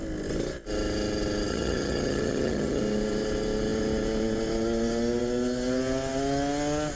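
Yamaha RX-King's two-stroke single-cylinder engine breathing through a homemade full-stainless racing exhaust, under way. The note falls and breaks off for a moment about half a second in. It then climbs steadily under acceleration for several seconds before dropping away near the end.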